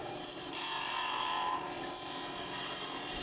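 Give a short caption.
Thin parting tool cutting into a spinning wooden spindle on a wood lathe.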